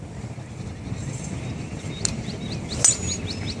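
A golf club striking a ball in a full swing: one sharp crack about three seconds in. Faint bird chirps are heard around it.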